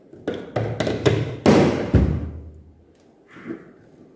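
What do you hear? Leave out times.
Handling noises from a USB charging cable and a small plastic desk fan being moved about: scattered knocks, rustles and light clicks.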